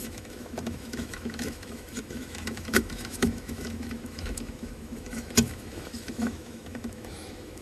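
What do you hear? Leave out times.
Scattered small clicks and rustles of hands fitting plastic electrical connector plugs back onto the brake pedal switches under a car's dashboard, over a faint steady hum.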